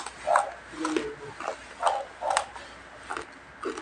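A person chewing crispy fried skin (chicharon) close to the microphone: crisp crunches about twice a second.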